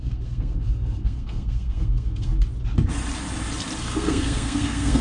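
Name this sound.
water tap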